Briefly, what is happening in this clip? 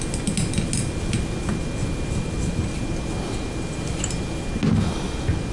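Small clicks and light taps of a carbon-fibre drone frame being put together by hand: hex drivers working screws, and frame parts and standoffs clicking against each other and the bench mat.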